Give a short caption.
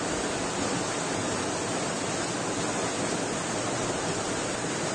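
Waterfall pouring.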